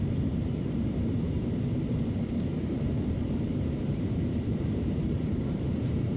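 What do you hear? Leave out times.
Steady engine and air noise inside the cabin of an Airbus A319 airliner in flight just after takeoff.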